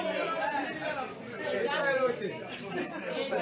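People talking, with several voices overlapping.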